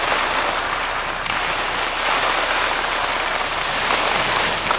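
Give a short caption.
Steady rushing noise of skiing: wind across the camcorder microphone and skis sliding on packed snow. It swells and eases a little without a break.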